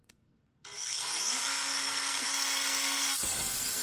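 Craftsman V20 brushless 3-inch cut-off tool switched on about a second in, its whine rising as the wheel spins up to a steady high pitch. About three seconds in the sound turns to a harsh grinding as the wheel bites into roughly 14-gauge sheet steel and cuts right through it.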